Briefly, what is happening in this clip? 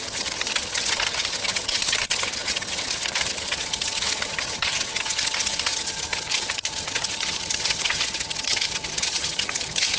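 A large brush-pile bonfire of dead tree branches burning, crackling densely and continuously with many sharp snaps.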